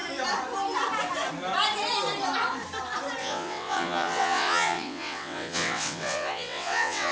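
Several adults and children talking over one another in a room, a continuous mix of chatter with children's voices among it.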